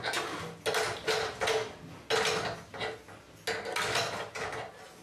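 An adjustable spanner clinking and knocking against the hose nozzle fitting and stainless steel body of an LPG gas stove as the nozzle is worked loose: irregular metallic clicks several times a second with a faint ring, and a sharper knock near the end.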